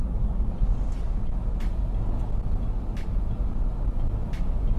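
Suzuki Carry running at road speed, heard from inside the cab: a loud, unsteady low rumble of engine and tyre noise. A faint sharp click comes every second or so.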